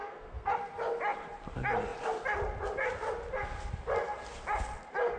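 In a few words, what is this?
dog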